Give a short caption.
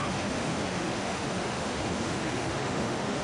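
Steady rushing noise like heavy falling spray or surf, even in level throughout, with a few faint short chirps over it.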